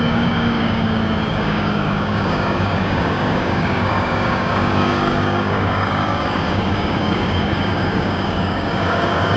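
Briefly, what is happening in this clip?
Yamaha MT-15's 155 cc single-cylinder engine heard onboard while riding, the revs falling off and picking up again through gear changes and throttle changes.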